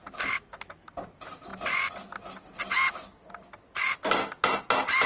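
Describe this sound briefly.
Onion being grated on a metal hand grater over a small pot.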